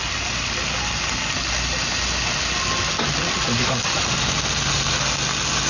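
Chicken thigh sizzling skin side down in a dry nonstick frying pan, frying in the fat rendering out of its skin. The hiss is steady and grows slightly louder, with one light click about two and a half seconds in.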